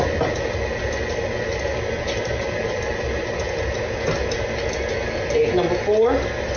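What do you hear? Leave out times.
KitchenAid tilt-head stand mixer running steadily with its flat beater, beating eggs into creamed butter-and-sugar pound-cake batter in its stainless steel bowl.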